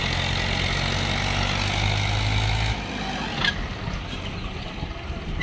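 Tractor diesel engine running steadily under load as it hauls a loaded trolley up a sandy slope. The engine sound drops off abruptly about two and a half seconds in, leaving a quieter background broken by two short clicks.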